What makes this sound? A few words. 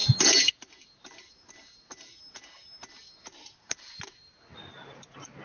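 hammer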